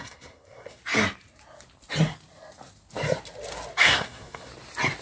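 A dog barking in single barks, about one a second, six or seven in all.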